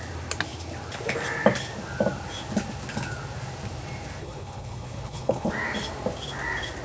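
Short clicks and scrapes of a knife paring peel off a vegetable by hand, the sharpest about one and a half seconds in. Crows caw a few times in the background, at the start and again near the end.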